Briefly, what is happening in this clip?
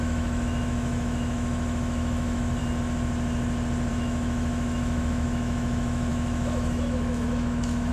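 Aerial boom lift's engine running steadily with a strong steady hum.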